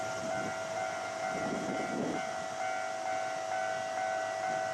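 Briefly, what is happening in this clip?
Light-rail trams at a station: a steady high hum held on two close pitches.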